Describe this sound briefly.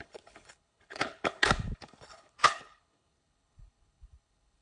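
Hands handling small glass nail polish bottles: clicks, knocks and short scraping rustles.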